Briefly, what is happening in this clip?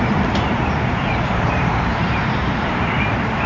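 Birds chirping off and on over a steady outdoor background hum.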